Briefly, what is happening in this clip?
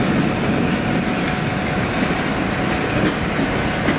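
Vintage Lackawanna passenger coaches rolling slowly past: a steady rumble of steel wheels on the rails, with occasional clacks as the wheels cross joints.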